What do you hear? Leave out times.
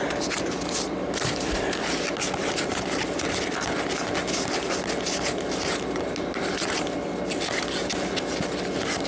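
A stack of 2010 Topps baseball cards flipped through by hand, card stock sliding and clicking softly at an irregular pace, with a few sharper snaps.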